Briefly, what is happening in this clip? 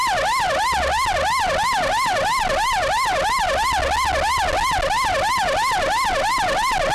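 Ambulance siren sounding very loud.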